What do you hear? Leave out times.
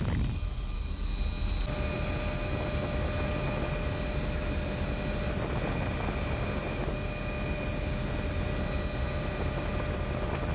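Doors-off helicopter in flight: a steady drone of engine and rotor with wind rushing past the open side, the wind noise swelling a few times.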